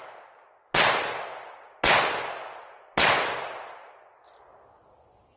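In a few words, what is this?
pistol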